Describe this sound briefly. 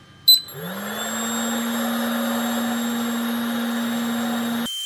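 LaserPecker 2 diode laser engraver running while it works through birch plywood, with a steady electric hum.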